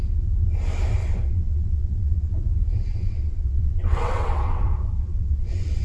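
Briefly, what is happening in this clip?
A person breathing slowly and audibly while holding a stretch, about five breaths.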